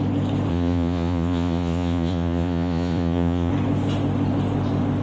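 A steady low mechanical hum with an unchanging pitch, with a few faint clicks over it.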